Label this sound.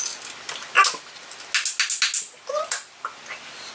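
spray bottle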